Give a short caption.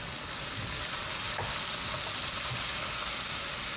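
Pork belly and new potatoes sizzling in a frying pan as a wooden spatula stirs them.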